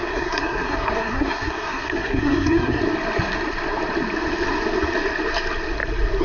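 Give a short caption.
Underwater swimming-pool ambience heard through a submerged camera: a steady muffled wash of water noise with scattered sharp clicks and knocks.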